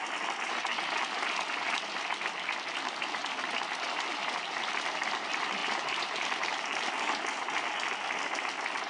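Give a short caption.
Large theatre audience applauding steadily, a dense patter of many hands clapping.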